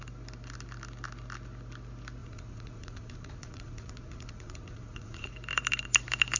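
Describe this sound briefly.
Fingernails tapping and scratching on a glass candle jar.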